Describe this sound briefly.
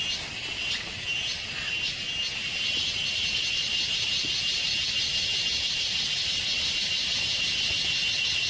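Forest insects trilling in a high, pulsing chorus that swells in waves.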